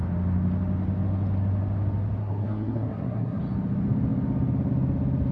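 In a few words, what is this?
diesel locomotive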